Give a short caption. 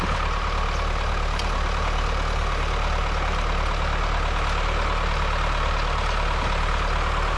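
Ford 6410's 4.4-litre four-cylinder diesel engine running steadily under ploughing load as the tractor pulls a two-furrow reversible plough, its note unchanging throughout.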